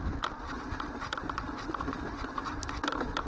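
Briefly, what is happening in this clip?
Mountain bike riding over a loose-stone gravel track.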